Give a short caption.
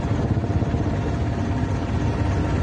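Helicopter engine and rotor noise heard from on board.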